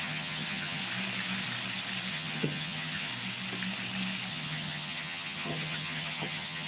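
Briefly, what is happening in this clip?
Whole fish sizzling as they shallow-fry in hot oil in a pan, with a few clicks and scrapes of a metal slotted spatula.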